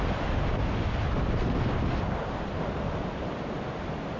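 Steady rushing roar of whitewater rapids, with wind buffeting the microphone that eases about halfway through.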